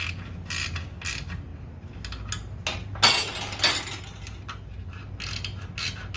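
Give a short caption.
Ratchet wrench clicking in quick, steady runs as the exhaust bolts of a scooter are turned, over a low steady hum.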